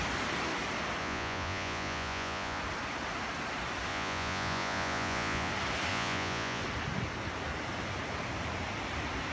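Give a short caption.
Lake Michigan surf breaking on a sandy shore.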